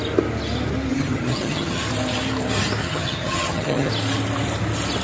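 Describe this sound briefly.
Hand-milking.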